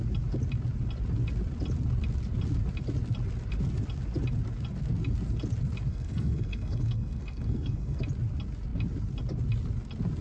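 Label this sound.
car interior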